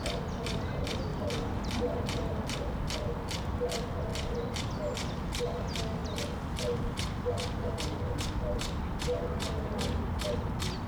Soundscapes > Urban
Recording of a garden sprinkler, in the background you can hear birds, city-noise, and some people. Zoom F3 Rode NTG-5
birds, garden, lawn, outdoor